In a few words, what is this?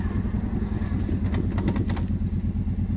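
ATV engine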